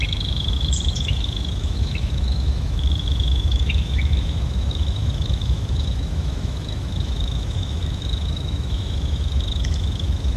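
A steady high-pitched trilling drone, like an insect chorus, over a low rumble, with a few short faint chirps in the first half.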